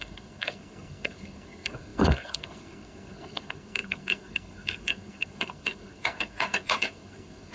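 Key clicks from an external white Apple keyboard being typed on in irregular spurts, with one dull knock about two seconds in. The typing is a password entry at the Mac login screen.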